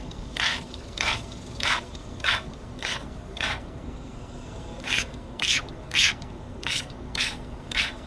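Plastic water gun loaded with paint, fired in quick repeated trigger pulls: short noisy squirts about every half second, with a break of a second or so about three and a half seconds in.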